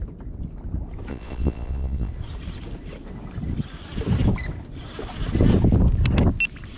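Wind buffeting the microphone over water slapping against a kayak's hull on choppy sea, gusting loudest in the second half. A couple of sharp clicks near the end.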